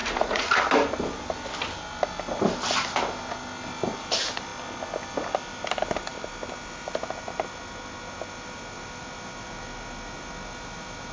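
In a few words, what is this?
handling noise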